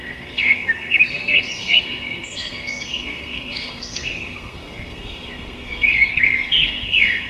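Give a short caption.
Birds chirping: a run of many short, high, arched chirps.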